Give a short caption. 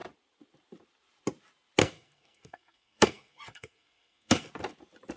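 Machete chopping into bamboo.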